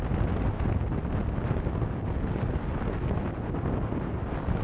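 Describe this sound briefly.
Wind rushing over a helmet-mounted camera microphone on a Triumph motorcycle at highway speed, loud and steady, with the bike's engine and tyre noise mixed in underneath.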